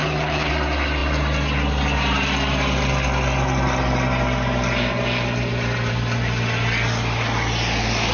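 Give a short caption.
A propeller-driven aircraft flying past with a steady engine drone.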